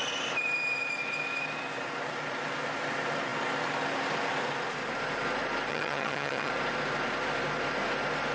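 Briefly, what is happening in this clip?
Colchester Master 2500 engine lathe running under power while a carbide tool turns and bores a metal spacer blank.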